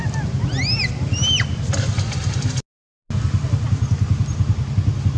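Steady low rumble with a rapid pulsing flutter, with two or three short high calls that rise and fall in pitch about half a second in. The sound cuts out for a moment about two and a half seconds in.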